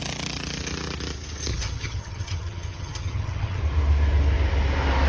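Go-kart engine running as the kart drives off across gravel, its tone fading after about a second and a half. A heavy low rumble builds and is loudest near the end.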